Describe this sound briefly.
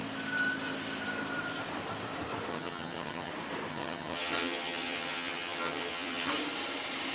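Steam locomotive hissing steadily with escaping steam, with scattered knocks and clanks.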